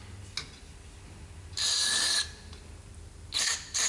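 Aerosol carb cleaner sprayed through its extension straw into a primer solenoid's fuel passages: one hiss of about half a second with a thin whistle in it, then two short squirts near the end.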